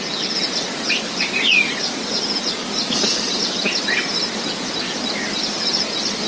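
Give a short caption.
Outdoor rural ambience.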